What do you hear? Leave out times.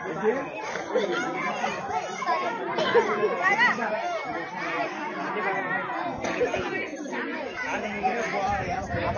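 Crowd chatter: many adults and children talking at once, the voices overlapping.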